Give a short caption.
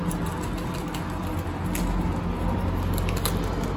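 Guinea pigs chewing and tearing lettuce leaves: many quick, crisp crunches and leaf rustles.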